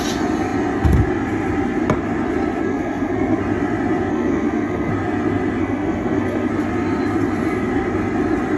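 Dental lab bench dust extractor running steadily, with two short knocks about a half and one and a half seconds in.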